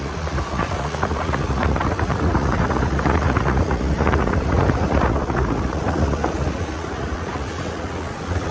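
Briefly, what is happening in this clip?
Wind buffeting the microphone in a loud, steady rumble.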